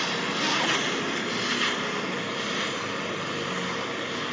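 Handheld gas torch burning with a steady hiss, its flame heating the aluminium crankcase's crankshaft bearing bore so the metal expands to take the crankshaft.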